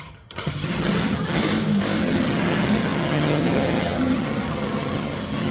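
Honda CG single-cylinder motorcycle engine revving up and down, starting loud about a second in, over the steady rush of a cascade of water pouring into a swimming pool.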